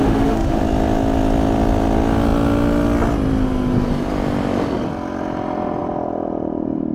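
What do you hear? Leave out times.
Yamaha enduro motorcycle engine running and revving up and down while riding a rough track, with rattling and clattering from the bike over the bumps.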